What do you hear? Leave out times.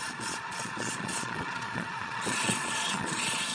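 Turning tool cutting a large wooden blank spinning on a wood lathe: a steady scraping hiss of the cut, dotted with many small ticks.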